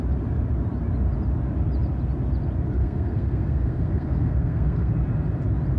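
Steady low rumble of outdoor background noise, with a few faint, brief high chirps.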